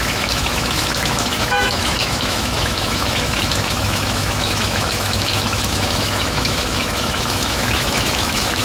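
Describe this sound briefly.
Chicken and tomato pieces sizzling and bubbling in a frying pan, a steady crackle of small pops as they simmer in the juices the chicken has released.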